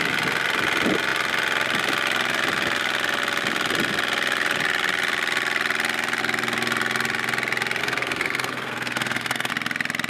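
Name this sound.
tractor engine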